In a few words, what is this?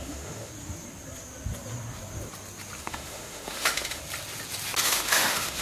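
plastic bag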